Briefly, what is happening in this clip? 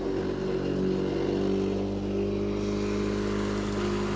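1979 Lawn-Boy R7268 push mower's two-stroke F-100 engine running while cutting grass, a steady note whose pitch dips slightly now and then.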